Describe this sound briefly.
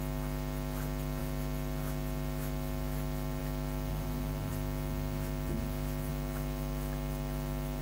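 Steady, low-level electrical hum: an unchanging buzz made of a stack of even tones.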